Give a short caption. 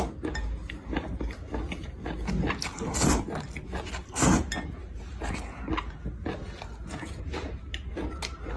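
Close-up eating sounds of a man slurping long strands of seafood into his mouth and chewing, a run of sharp slurps.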